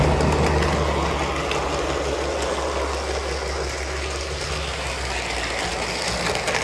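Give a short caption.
HO-scale Athearn EMD FP45 model diesel locomotive running along the track.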